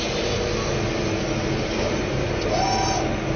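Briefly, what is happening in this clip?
CNC metal spinning machine running as its roller forms a metal reflector on the spinning mandrel, a steady mechanical din with a held whine from the metal.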